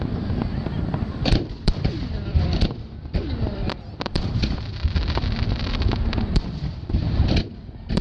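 Aerial fireworks shells bursting overhead: about nine sharp bangs at irregular intervals, the loudest a little under one and a half seconds in and a quick pair near the end.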